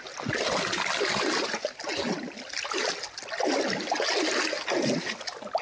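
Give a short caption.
Irregular splashing and sloshing of river water as a Labrador puppy paddles, with many short sharp splashes.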